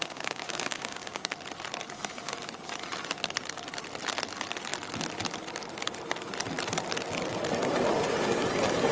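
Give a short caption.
Steady rain pattering.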